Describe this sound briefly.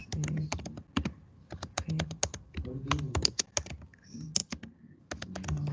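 Typing on a computer keyboard: irregular runs of quick key clicks broken by short pauses.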